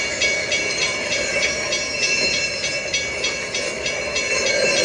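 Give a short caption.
Steam locomotive running at speed.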